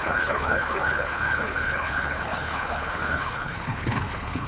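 Emergency vehicle siren in fast yelp mode: a rapid rising-and-falling wail about three times a second that cuts off about three and a half seconds in. A brief knock follows soon after.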